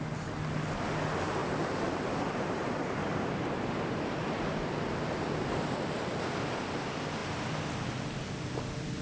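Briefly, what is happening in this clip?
Ocean surf breaking and washing up a sandy beach.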